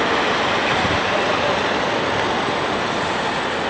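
A steady, even roar of background noise with faint voices in it, fading out near the end.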